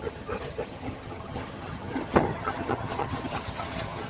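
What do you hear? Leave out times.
Horse grazing close by, tearing and chewing grass in a string of short crunching rips.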